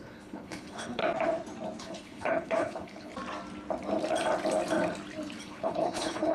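Metal kitchen utensils clattering and scraping in irregular bursts, with sharp knocks and some water handling mixed in.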